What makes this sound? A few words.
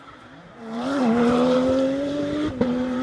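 rally car engine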